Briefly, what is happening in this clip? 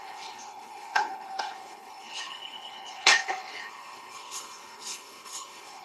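Metal cooking pots and utensils clinking: a few sharp separate knocks.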